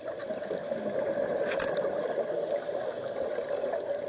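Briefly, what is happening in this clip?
Scuba diver's breathing heard underwater.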